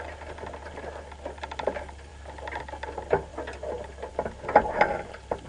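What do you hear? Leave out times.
Underwater sound picked up through a camera housing in a baited crab pot: irregular small clicks and taps, with a few louder knocks scattered through. A faint low hum sits underneath.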